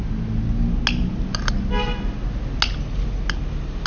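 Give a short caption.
A steady low rumble.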